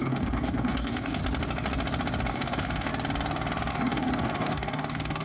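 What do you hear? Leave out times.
Two-wheel walking tractor's single-cylinder diesel engine running hard with a fast, even chugging as it hauls a trailer through sticky mud.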